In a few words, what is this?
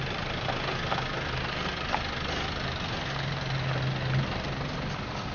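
pickup truck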